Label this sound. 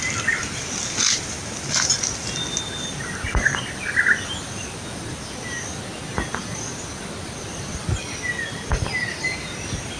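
footsteps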